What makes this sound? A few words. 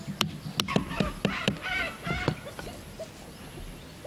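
hatchet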